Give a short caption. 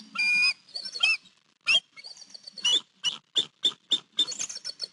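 Bald eagle calling.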